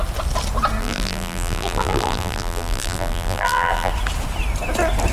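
Chickens clucking: scattered short clucks, with a louder call about three and a half seconds in.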